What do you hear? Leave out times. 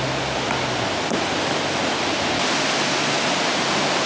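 Steady rush of wind noise on the microphone.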